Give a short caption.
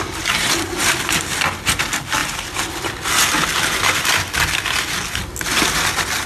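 Artificial flower stems and leaves rustling and crinkling in irregular bursts with small crackles as they are tucked and adjusted by hand in a floral arrangement.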